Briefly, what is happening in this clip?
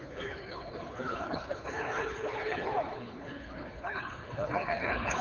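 A basketball bouncing on a hardwood gym floor, a few separate knocks ringing in the large hall, over the voices of players and spectators.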